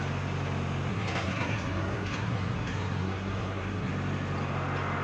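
Komatsu WB142 backhoe loader's diesel engine running steadily under hydraulic load as the backhoe arm is worked, with a few short clattering crackles about one and a half seconds in.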